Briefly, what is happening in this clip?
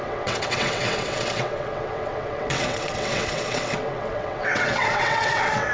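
Stick (arc) welding with an electrode rod, tack-welding square bar to steel matting.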